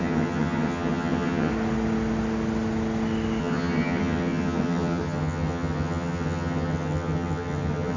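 Steady running noise of a vehicle, a low hum of a few held tones that drop in pitch about five seconds in and again near the end, with a sharp click near the end.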